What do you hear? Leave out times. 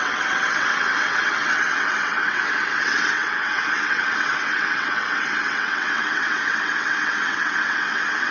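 Roedix R7 cordless air duster's electric fan motor running steadily as it blows air through its inflation tip into a valve: a steady rush of air with a thin motor whine.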